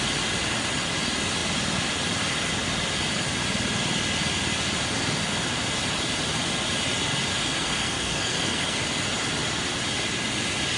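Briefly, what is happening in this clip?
Eurocopter EC135 twin-turboshaft helicopter running on the ground with its rotor turning: a steady turbine whine over the rush of the rotor.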